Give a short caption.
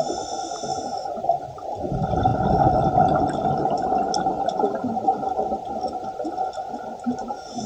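Scuba regulator breathing underwater.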